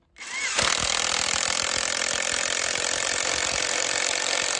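Makita cordless brushless impact wrench driving a 6–7 cm self-drilling roofing screw into a wooden block. The motor whirs up briefly, then its impact mechanism starts hammering automatically under the load and keeps hammering steadily as the screw goes in.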